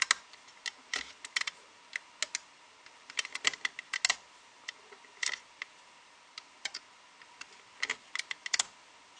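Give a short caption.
Irregular light clicks and taps of a hook working rubber bands over the pegs of a plastic loom-band loom, lifting each band off its peg and over.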